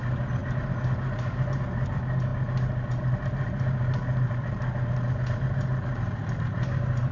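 Car engine running steadily at low revs, a deep even hum, with faint light ticks about twice a second, as it tows a boat trailer slowly.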